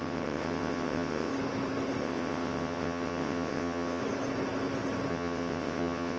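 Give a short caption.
Metal lathe running steadily, its spindle turning a trailer jack screw being turned down to diameter: a constant machine hum with a steady low tone.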